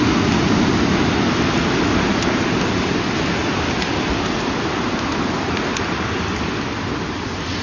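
Wood fire crackling, with scattered sharp pops from the burning logs, over a steady low rumble of wind on the microphone.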